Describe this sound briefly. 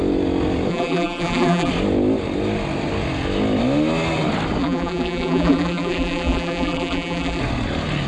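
Motocross bike engine heard close up from the rider's position, revving up and dropping back again and again as the bike accelerates and backs off over the track's climbs and bumps.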